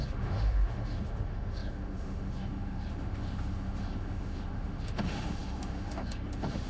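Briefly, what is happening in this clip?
Volkswagen van on the move, heard from inside the cabin: the engine runs steadily under road noise, with a few sharp knocks and rattles.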